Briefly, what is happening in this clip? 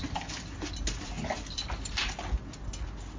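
Vizsla pawing and scratching with its claws at brick paving, a run of short scrapes and clicks, with a few short whines.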